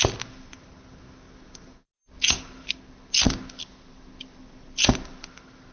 Sound effects > Objects / House appliances
Fire, Lighter, Flint, Flicking, Sparking
Recorded with a Tascam DR-05X. Thank you!
Flint, Gas, Fire, Flicking, Light, Lighter, Sparking